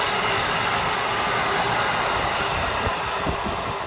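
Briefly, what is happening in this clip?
Amtrak passenger train of Amfleet coaches rolling past on the rails and moving away: a steady rumble of steel wheels on track with a thin wheel squeal.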